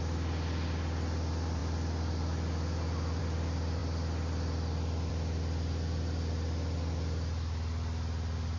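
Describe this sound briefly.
Glasair I RG light aircraft's piston engine and propeller heard inside the small cockpit in cruise flight: a steady low drone with a strong unchanging hum.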